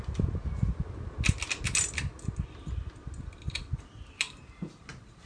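Encon Monarch four-blade ceiling fan running, with air from the blades buffeting the microphone at first and scattered clicks and light rattles in the middle. The sound grows quieter toward the end.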